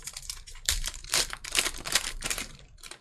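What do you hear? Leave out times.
Crinkling, tearing and clicking of plastic wrap and cardboard as boxes of 2021 Inception baseball cards are opened, in irregular crackly stretches broken by short silent gaps.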